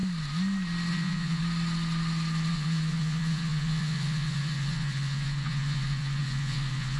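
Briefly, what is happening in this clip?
Motorcycle engine heard from on board the moving bike, running steadily at road speed with wind rushing past.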